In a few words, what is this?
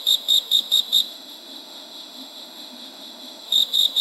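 cricket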